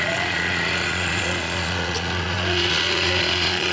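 Fog machine's small electric fluid pump running with a steady hum, a hiss growing louder about two and a half seconds in; the pump runs but moves too little fog fluid.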